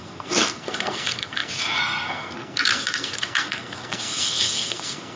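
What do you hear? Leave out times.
Card stock and patterned paper being handled, slid and tapped on a tabletop.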